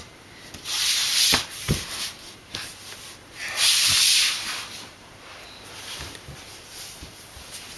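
Two short rubbing, scuffing noises, the first about half a second in and the second about three and a half seconds in, with a couple of light knocks between them.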